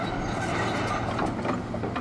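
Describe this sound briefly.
Hitachi 470 excavator's diesel engine running steadily under load.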